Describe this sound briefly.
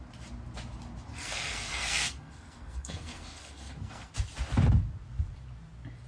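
Utility knife slicing shoji paper along a straightedge, with the paper rustling and rubbing and small scrapes and ticks of handling.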